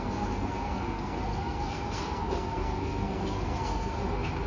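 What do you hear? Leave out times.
Steady running noise inside an executive passenger-train carriage: a low rumble with a constant high hum over it and a few faint ticks, as the train pulls into a station.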